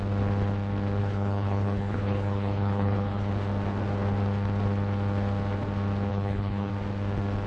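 A steady low drone with an even stack of overtones, unchanging in pitch and loudness throughout.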